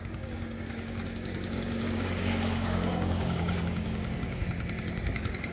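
Small wooden river boat's motor running steadily, growing louder over the first few seconds, with a slight change in pitch about three seconds in.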